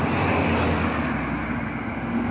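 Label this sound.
ambulance siren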